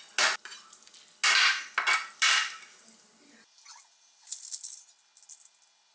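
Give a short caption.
Kitchen utensils clinking and scraping against a pan and dishes while food is served: about half a dozen separate clatters.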